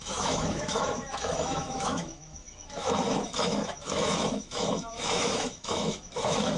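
Hand-milking a cow: jets of milk squirting into the frothy milk in a steel bucket, a rhythmic swishing of about two to three squirts a second, with a short pause about two seconds in.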